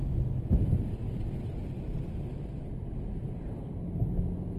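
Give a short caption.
Chevrolet Cruze 1.4-litre turbo four-cylinder engine, fitted with a K&N Typhoon intake, accelerating through the gears of its manual gearbox, heard from inside the cabin with the windows down. The engine note rises several times and drops back at each gear change.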